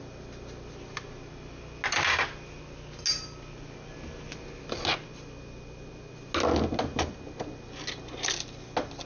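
Plastic cover and body of a Singer Simple sewing machine being handled on a workbench: a few hard plastic knocks and clatters, loudest about two seconds in and again about seven seconds in, with single clicks between.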